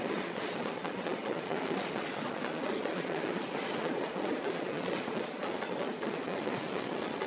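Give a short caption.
A freight train of empty open-top hopper cars rolling past, a steady rumble with the clickety-clack of wheels over rail joints.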